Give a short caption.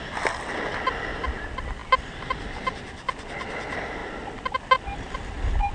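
Chickens clucking.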